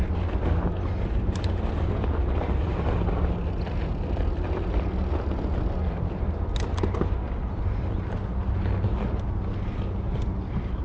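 Mountain bike rolling over rough trail: a steady low rumble of tyres and frame vibration reaching the camera, with a few sharp clicks about one and a half seconds in and again around six and a half seconds in.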